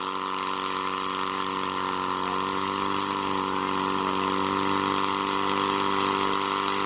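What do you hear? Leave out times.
Portable fire pump's engine running hard while it pumps water out through the attack hoses.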